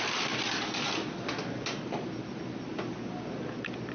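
A sheet of paper rustling and crackling as it is grabbed off the floor and handled, loudest in the first second, then a few faint light clicks.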